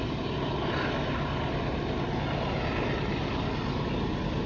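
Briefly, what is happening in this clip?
Five GE diesel-electric freight locomotives (C44EMi, AC44i and C30-7) working hard up a steep grade with a heavy loaded freight train: a steady low engine drone that grows gradually louder as the train approaches.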